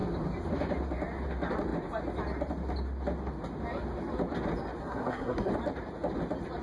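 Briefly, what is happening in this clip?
Crown Supercoach Series 2 school bus on the move, heard from inside the cabin: engine and drivetrain running.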